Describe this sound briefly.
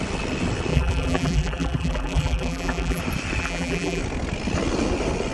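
Mountain bike riding down a rough dirt singletrack: the tyres roll over earth, leaves and stones, and the bike jolts and rattles with uneven knocks. A steady high buzz runs through most of the stretch.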